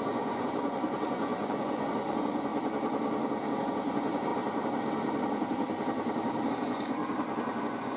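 Drill press running steadily. A little over six seconds in, a higher, harsher sound joins as the twist bit starts cutting into the steel channel, drilling a hole to be tapped for a thread.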